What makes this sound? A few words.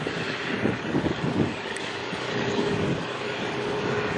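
track machine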